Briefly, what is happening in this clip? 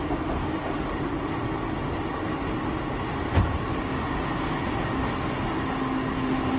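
Interior running noise of Kotoden's vintage electric car 120 under way.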